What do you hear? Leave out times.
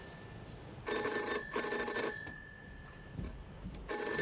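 Wall-mounted payphone ringing with the British double ring.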